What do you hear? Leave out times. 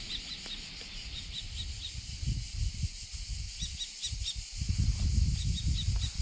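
Outdoor field ambience.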